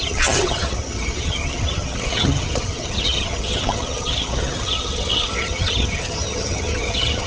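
Forest ambience: many birds chirping and calling over a steady high insect drone, with one short rush of noise less than half a second in.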